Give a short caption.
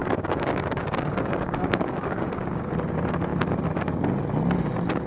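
Touring motorcycle engine running steadily at freeway speed, heard from the rider's seat, with heavy wind buffeting on the microphone.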